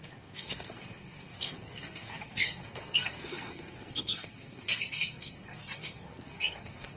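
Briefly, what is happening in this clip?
A flock of lovebirds and sun conures calling over their food.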